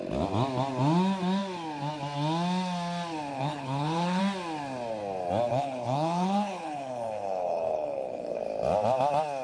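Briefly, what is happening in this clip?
Two-stroke petrol chainsaw bucking a felled glodokan tiang trunk into sections. The engine revs up and drops in pitch under load again and again as the chain goes through the log.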